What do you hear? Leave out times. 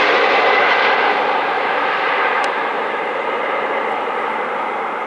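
Jet airliner's twin turbofan engines on landing approach, passing low overhead.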